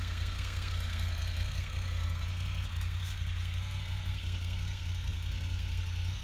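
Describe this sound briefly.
2018 Ducati Monster 797's air-cooled L-twin idling steadily.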